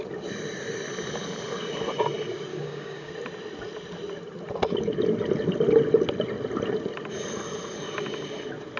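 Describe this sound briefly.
Scuba regulator breathing underwater.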